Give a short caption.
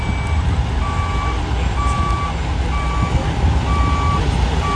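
Truck backup alarm sounding a steady run of evenly spaced beeps on one pitch, over the low, steady running of a dump truck's diesel engine.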